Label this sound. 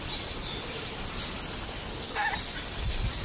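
bird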